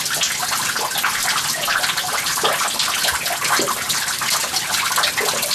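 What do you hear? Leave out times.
Water dripping and trickling inside a cave, echoing: many quick drips over a steady faint trickle.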